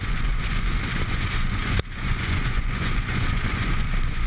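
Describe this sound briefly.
Car driving fast on a wet race track, heard from beside the front wheel: a steady hiss of tyre spray and wind, with the engine running underneath.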